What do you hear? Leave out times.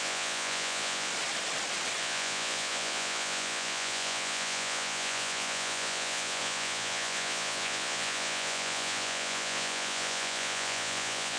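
Creek water rushing steadily.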